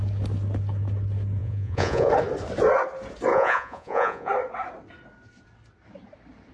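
A dog barking in a quick series of about six loud barks, preceded by a steady low hum.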